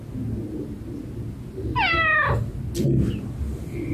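A domestic cat meows once, a single call of about half a second that falls in pitch. About a second later there is a short click and a low thump.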